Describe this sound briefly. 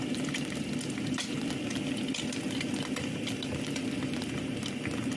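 Frying an egg in a pan of oil on a stove.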